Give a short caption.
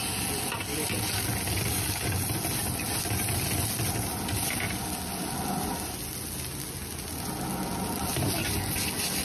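Shredded cabbage, onion and carrot sizzling as they are stir-fried in a large iron wok over a gas burner's steady low rush. A metal ladle stirs and scrapes the vegetables and strikes the wok in several loud clanks.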